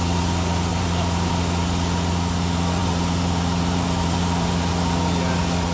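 Cessna 172's piston engine and propeller droning steadily in flight: a constant low hum with no change in pitch, over a steady rush of air.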